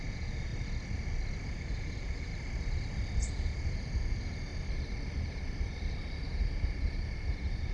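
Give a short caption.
Evening chorus of crickets and other insects trilling steadily at several high pitches, over a low rumble.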